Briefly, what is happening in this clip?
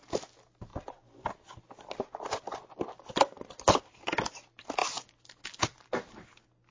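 Plastic shrink wrap being torn and crumpled off a hockey card hobby box and the cardboard box opened: a string of short, irregular crinkles, rips and taps.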